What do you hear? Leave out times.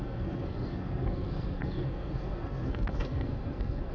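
Riding a bicycle along a city street.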